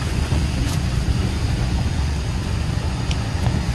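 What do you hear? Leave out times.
Steady low outdoor rumble.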